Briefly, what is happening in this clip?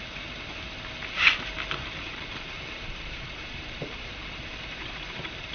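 Puppies playing: scattered sharp clicks and scuffling.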